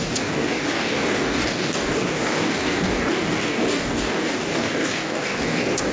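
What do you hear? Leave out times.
Audience applauding.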